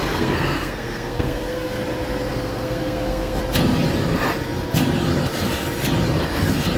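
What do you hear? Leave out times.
Shop vac running steadily with a constant motor whine, its hose nozzle sucking along car floor carpet.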